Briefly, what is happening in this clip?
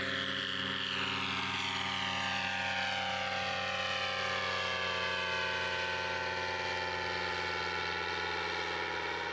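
Paramotor engine and propeller flying past.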